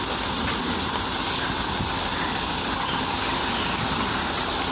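Steady hiss of falling rain, with a low rumble underneath.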